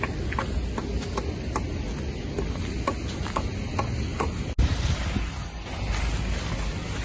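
Footsteps crunching on an icy pavement, about two steps a second, over a low rumble of wind on the microphone. About four and a half seconds in they cut off suddenly, and steady wind noise follows.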